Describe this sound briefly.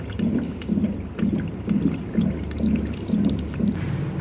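Water running from a water dispenser's two taps into a rice cooker pot of raw rice, filling it to wash or cook the rice.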